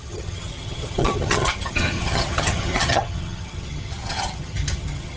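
A strip of old car tyre rubber being worked with a metal cutting blade: a few sharp clicks and clatters of the tool, bunched about one to three seconds in.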